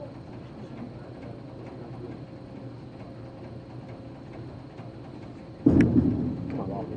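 Bowling alley ambience: a steady low rumble of balls rolling and pins falling on other lanes. About five and a half seconds in, a loud thud as a bowling ball is released onto the lane, followed by the rumble of it rolling away.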